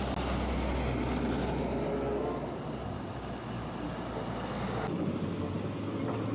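Heavy tanker trucks driving on a road: a deep diesel engine rumble with road and traffic noise. The sound changes abruptly about four and a half seconds in to a lighter traffic recording.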